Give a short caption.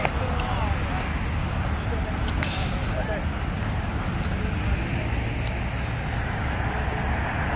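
Steady low rumble of vehicles, with faint voices talking in the distance and scattered snaps and rustles of brush underfoot.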